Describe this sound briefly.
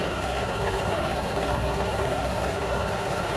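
Electric sewing machine running fast and steadily, its needle stitching through the thick coiled fabric of a jelly-roll rug.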